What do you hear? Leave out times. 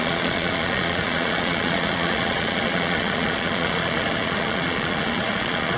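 Six-cylinder diesel engine of a 1982 International S1954 bucket truck running steadily at idle, with no change in speed.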